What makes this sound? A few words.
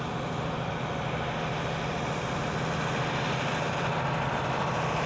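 vehicle engine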